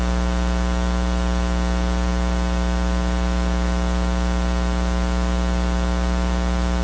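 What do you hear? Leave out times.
Steady electrical mains hum with a stack of overtones and a light hiss, unchanging throughout. It is interference in the recording chain, with no lecture sound captured.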